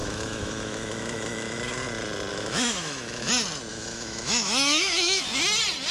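Small nitro RC car engine running steadily at idle, then revving up and down in quick repeated swoops from about two and a half seconds in as the car is throttled and driven.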